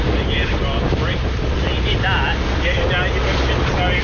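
Outboard motor running steadily as a small aluminium boat travels along, with water rushing past the hull and wind buffeting the microphone.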